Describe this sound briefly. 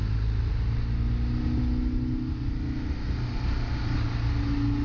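2003 BMW R 1150 R's air-cooled boxer twin pulling through the gears, its pitch climbing and dropping back several times as the rider accelerates and shifts. Heavy wind rush on the helmet-mounted microphone runs under it.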